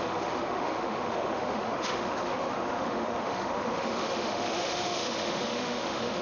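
Steady running noise inside a JR West 117-series electric train car standing at the platform, its onboard equipment running while it waits to depart. A single sharp click comes about one and a half seconds in, and a hiss swells around four seconds in.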